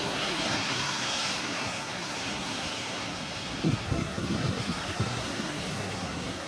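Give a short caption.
Traffic passing close by on a highway: diesel trucks and motorcycles go by one after another, their engines rising and fading as each passes.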